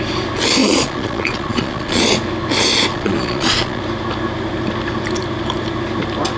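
A person slurping up spaghetti: four short slurps in the first four seconds, the first, about a second in, the loudest.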